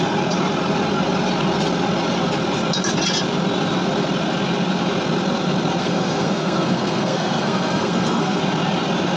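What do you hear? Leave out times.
Steady mechanical hum in the background, with a few short metallic clinks as lead-acid battery plates are handled.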